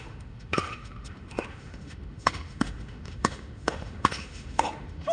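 Pickleball paddles striking a plastic pickleball in a fast doubles exchange at the net: about eight sharp pops, each a second or less apart.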